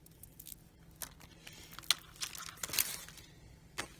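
Small plastic resealable bead packets crinkling as they are handled, in irregular crackly bursts.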